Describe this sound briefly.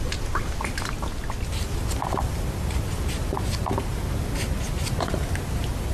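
Scattered small clicks and taps.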